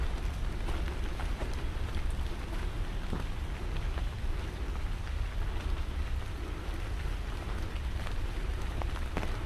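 Light rain falling, a steady patter over a low rumble, with a few sharper drip ticks near the end.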